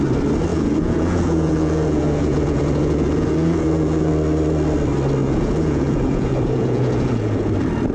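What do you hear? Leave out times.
Yamaha Blaster's two-stroke single-cylinder engine running under load on a trail ride, its pitch repeatedly rising and falling with the throttle.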